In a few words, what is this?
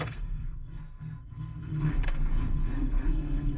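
engine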